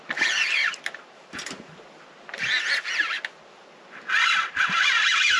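Fishing reel drag whining in three short runs of about a second each, its pitch wavering, as a hooked fish that the angler takes for a trevally pulls line off the spool.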